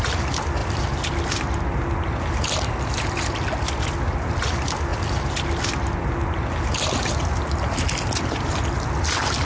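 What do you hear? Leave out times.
Rubber boots squelching and sloshing in shallow muddy water, with irregular short splashes and sucking sounds as the feet shift and step, over a steady low rumble.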